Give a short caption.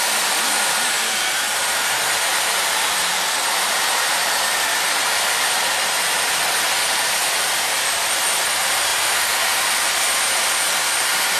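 Handheld electric power tool cutting into a block of ice, running steadily with a high whine over a hiss.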